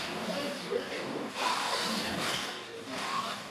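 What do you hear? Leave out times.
Electric motors and gearboxes of radio-controlled monster trucks whining at full throttle as they race.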